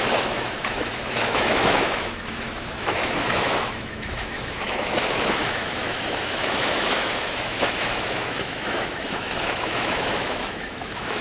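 Small waves washing up on a sandy beach, swelling and easing every couple of seconds, with wind buffeting the microphone and a low steady drone underneath.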